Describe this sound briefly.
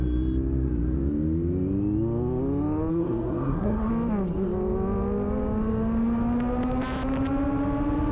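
Kawasaki Z900's inline-four engine through an aftermarket SC-Project exhaust, accelerating.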